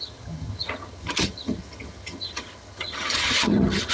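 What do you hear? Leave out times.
A wooden rigid heddle loom being worked by hand.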